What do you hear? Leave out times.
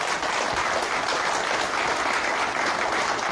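Audience applauding.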